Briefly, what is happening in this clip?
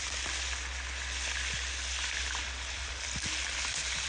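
Chunks of meat frying in hot oil in a cast-iron kazan: a steady sizzle with frequent sharp pops and crackles.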